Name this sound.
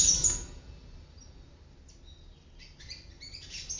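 palm tanager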